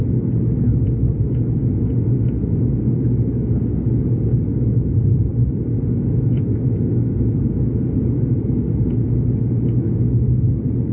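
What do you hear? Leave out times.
Turboprop airliner's engines and propellers at takeoff and climb power, heard inside the cabin: a loud, steady drone with a strong low hum.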